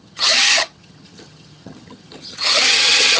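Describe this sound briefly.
Electric drill run in about seven short bursts, some back to back, drilling small pilot holes into the back of a maple guitar neck, gently and a little at a time.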